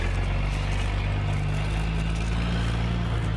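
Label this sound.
truck engine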